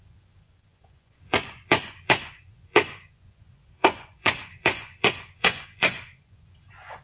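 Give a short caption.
A hatchet striking wood.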